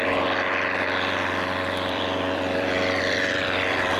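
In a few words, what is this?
light airplane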